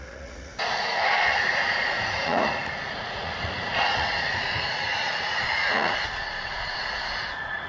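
Steam locomotive sound of a train pulling away: a steady hiss with a few slow, heavy chuffs spaced a second or more apart. It comes in sharply about half a second in, over a low rumble.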